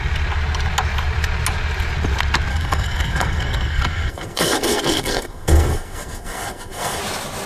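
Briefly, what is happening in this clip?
Clicks and light rattles of wire connectors and plastic dash parts being handled, over a steady low hum.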